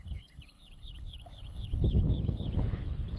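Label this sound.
bird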